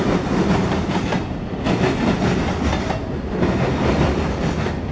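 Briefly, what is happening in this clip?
CSX grain train of covered hopper cars rolling past: a steady rumble and clatter of steel wheels on rail.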